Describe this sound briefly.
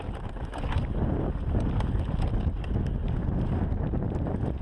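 Heavy wind rumble on the microphone as a mountain bike rides fast down a dirt singletrack, with frequent knocks and rattles from the bike and tyres over rough ground.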